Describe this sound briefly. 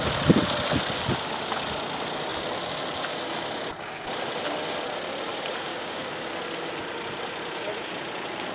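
Wind on a handheld camera's microphone.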